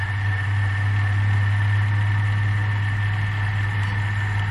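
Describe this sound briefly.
Raymarine ST1000 tiller pilot's electric motor driving its push rod to move the tiller, answering a command from the remote-control phone app.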